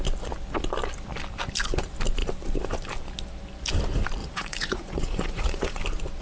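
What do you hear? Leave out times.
Close-miked chewing of smoked pork belly: a continuous run of quick wet smacks and clicks from the mouth.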